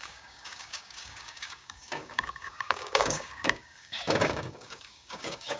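Rustling and knocks from a wooden, wire-meshed rabbit cage being handled, with two louder spells of rustling in the middle.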